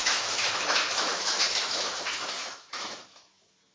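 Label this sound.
applause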